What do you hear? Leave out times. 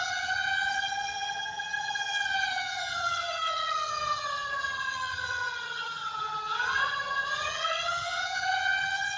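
Air-raid siren sounding the alert.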